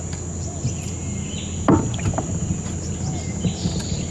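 Crickets drone steadily in the background. About two seconds in comes one sharp, loud knock against the boat, with a few faint clicks around it. The sound cuts out abruptly just before the end.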